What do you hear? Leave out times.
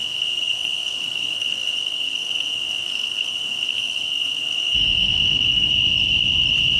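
Crickets trilling at night: one steady, unbroken high-pitched tone.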